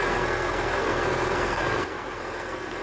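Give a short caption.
Tractor engine idling steadily.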